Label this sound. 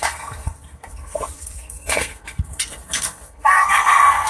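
rooster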